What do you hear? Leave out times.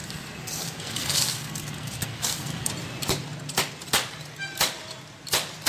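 Glass soda bottles clacking sharply as a street soda vendor opens and strikes them.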